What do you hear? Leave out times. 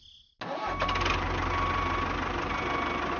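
A faint high steady tone with a quick rising whistle and a single knock.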